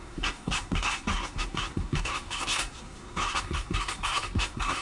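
Felt-tip marker scratching faintly across paper in many quick short strokes as letters are written, with a brief pause about three seconds in.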